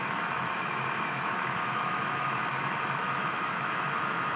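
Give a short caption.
Blender running continuously, puréeing roasted vegetables into a smooth sauce.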